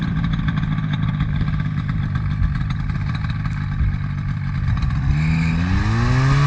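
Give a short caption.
Engine of an ultralight tow plane for aerotow hang-glider launches.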